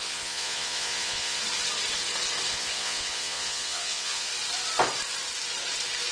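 Prawns sizzling in a hot frying pan of tomato and shallot sauce as they are laid in by hand: a steady hiss, with one sharp click about four and a half seconds in.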